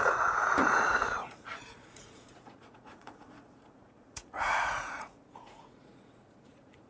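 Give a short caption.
A man's loud, raspy exhale after downing a shot of harsh liquor.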